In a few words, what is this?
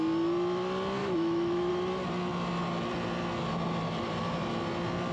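motorcycle engine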